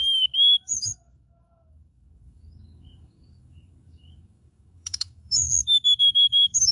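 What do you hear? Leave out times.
Hill blue flycatcher singing two short phrases of clear whistled notes. In the first phrase three slightly arching whistles follow a few clicks.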